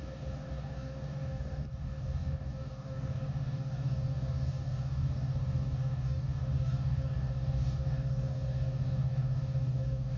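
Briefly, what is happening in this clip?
EMD GT46 diesel-electric locomotive approaching at the head of a freight train.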